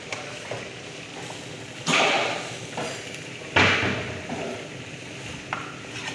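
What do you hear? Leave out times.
Food frying and sizzling in a pan while a wooden spatula stirs it.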